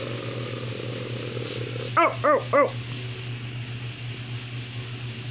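A person imitating a dog: three quick, high barks about two seconds in, over a steady low hum.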